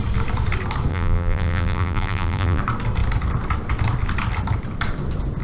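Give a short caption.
Typing on a laptop keyboard: irregular runs of keystroke clicks over a steady low rumble.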